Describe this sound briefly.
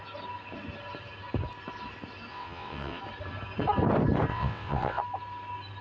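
Chickens clucking softly against a steady background hum.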